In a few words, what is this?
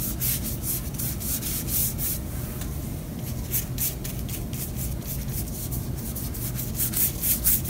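paintbrush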